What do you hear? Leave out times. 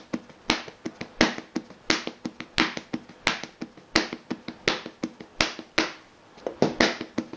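A homemade beat of sharp clicks and taps in a steady rhythm.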